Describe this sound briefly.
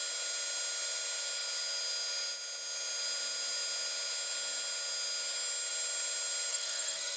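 Small electric scroll saw running with a steady high whine as its fine blade cuts acrylic light-guide panel and epoxy resin.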